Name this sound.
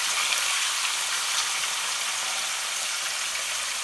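frying meat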